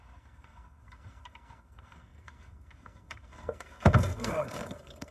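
Clear plastic water-filter housing being worked loose: faint scrapes and small clicks, then a sudden heavy thump near the end, followed by a short wordless grunt.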